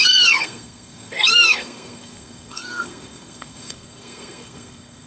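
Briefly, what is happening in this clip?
Four-week-old Bengal kittens mewing.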